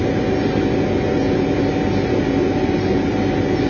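Wood laser cutting machine and its equipment running: loud, steady machine noise with one constant tone through it.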